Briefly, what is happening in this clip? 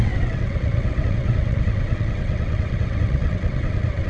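Suzuki V-Strom 1000's V-twin engine running at low road speed.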